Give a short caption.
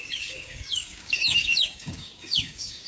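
Birds chirping busily, many short quick high chirps.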